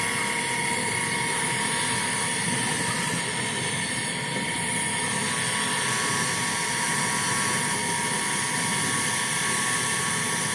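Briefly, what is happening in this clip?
Bench grinder running with a wire-brush wheel, a spark plug's firing end held against the spinning wire to scrub off carbon deposits: a steady high whine.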